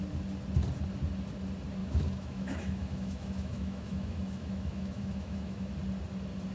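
Cabin noise of an airliner taxiing: a steady low hum from the jet engines at idle and the rolling aircraft, with a couple of light thumps about a half and one and a half seconds in and a brief click shortly after.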